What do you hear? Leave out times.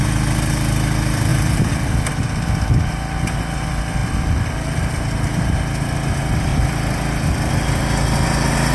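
John Deere GT242 garden tractor's engine running steadily under load, driving a front-mounted snowblower that is throwing snow.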